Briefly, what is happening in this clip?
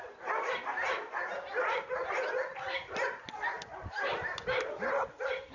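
Two dogs vocalizing at each other in play: a faint, continuous run of short yips and whines.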